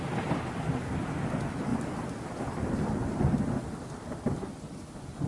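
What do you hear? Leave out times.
Thunderstorm sound.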